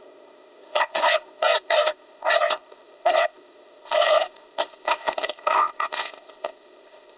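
A run of faint, short, high-pitched squeaks, then several quick hissing spray bursts about four and a half seconds in: a pump sprayer misting CA glue accelerator over a glue-soaked crushed-turquoise inlay.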